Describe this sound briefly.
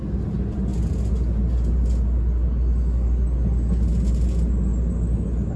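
Cabin running sound of an N700-series Shinkansen braking to a stop at a platform: a steady low rumble.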